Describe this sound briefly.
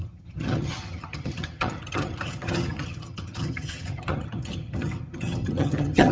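Fillet knife sawing along the backbone of a kokanee salmon, cutting through the rib bones.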